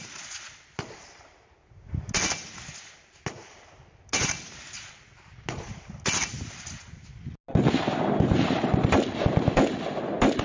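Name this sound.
rifle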